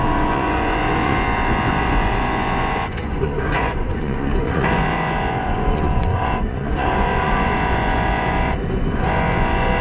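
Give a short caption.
Porsche 944 Spec race car's four-cylinder engine running hard at race pace, its pitch slowly rising and falling.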